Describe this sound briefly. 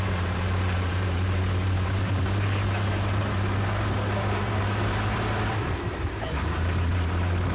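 Heavy diesel engines of a dump truck and a crawler bulldozer running hard as the truck's bed tips up to unload dirt.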